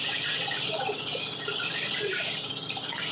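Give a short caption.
Shovels and hoes digging and scraping into packed earth, a steady rasping hiss with a few louder scrapes and sharp knocks against stone or metal.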